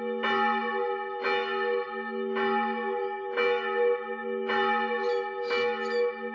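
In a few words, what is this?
church bell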